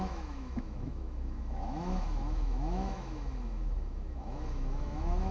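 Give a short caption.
Car driving in town traffic, its engine and road noise a steady low rumble heard from inside the cabin.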